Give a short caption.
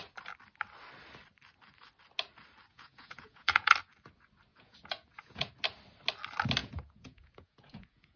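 A rabbit chewing and crunching small pieces of food in rapid trains of fine clicking bites, with a few dull bumps now and then as it noses its food dish.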